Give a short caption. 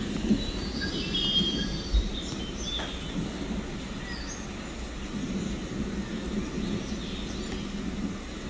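Outdoor ambience with scattered short bird chirps over a steady background hiss and low hum.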